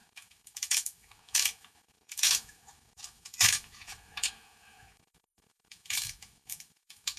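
A series of short scrapes and clicks from a tool levering the 68008 CPU out of its IC socket on the circuit board. There are about eight separate strokes, and the two loudest come near the middle.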